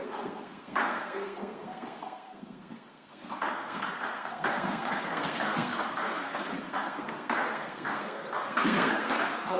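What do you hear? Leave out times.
Table tennis balls clicking off bats and tables in rallies at several tables at once.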